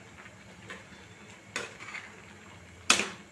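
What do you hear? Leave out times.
A spatula stirring fenugreek greens in an aluminium kadhai, clinking against the pan a few times.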